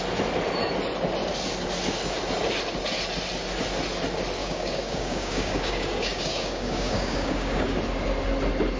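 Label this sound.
passenger train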